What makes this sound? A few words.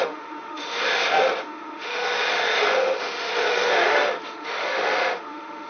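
wood lathe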